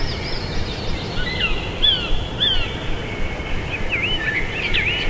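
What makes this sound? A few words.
birds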